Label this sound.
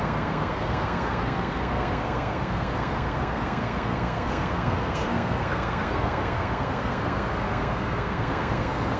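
traffic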